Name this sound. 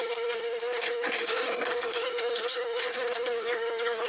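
hose spray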